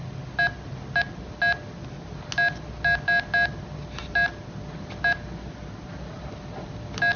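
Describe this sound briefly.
Nokia 918 analog mobile phone's keypad beeps: short, identical beeps, one per keypress, some single and some in quick runs of three to six, as its menus are stepped through. A few sharp clicks and a faint steady tone sit underneath.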